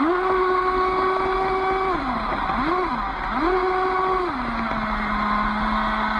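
Aquacraft 2030 brushless motor of a radio-controlled Miss Geico 29 boat, whining in pitch with the throttle as heard from on board. The whine climbs quickly as the throttle opens, holds high, drops, blips up and down once, climbs again, then settles to a lower steady whine for the last couple of seconds. Water rushes underneath throughout.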